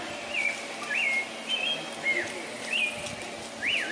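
A bird calling: a series of short whistled notes, each a quick dip or rise in pitch, about one every half second, with a longer swooping note near the end.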